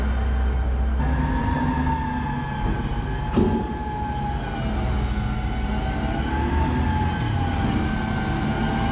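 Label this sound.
garbage truck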